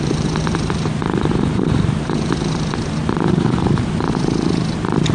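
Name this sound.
cat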